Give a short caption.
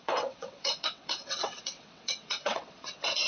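Stainless steel pots, bowls and lids clinking and knocking as they are handled, in irregular spells of sharp clinks.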